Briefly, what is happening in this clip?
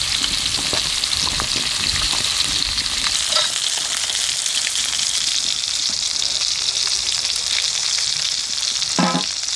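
Steady sizzling of food frying in hot oil, with scattered light clicks and scrapes.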